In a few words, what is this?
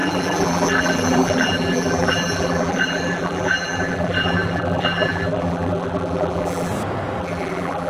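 passenger train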